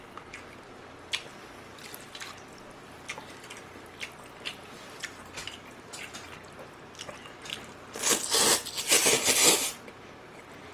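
Close-miked eating sounds: small wet chewing and mouth clicks, then a loud slurp of mul-naengmyeon, cold noodles in broth, lasting about a second and a half starting around seven and a half seconds in.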